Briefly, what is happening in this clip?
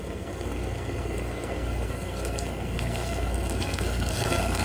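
Meat, onions and spices with liquid just added, sizzling and bubbling in a pot on a gas stove.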